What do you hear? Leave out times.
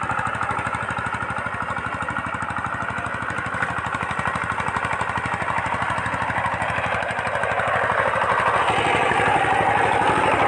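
Two-wheel power tiller's single-cylinder diesel engine running steadily with a rapid knocking beat, its rotary tines working dry soil as it drags a bamboo ladder leveller.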